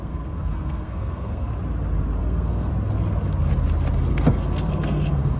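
Low engine rumble, growing gradually louder, with a sharp click about four and a half seconds in.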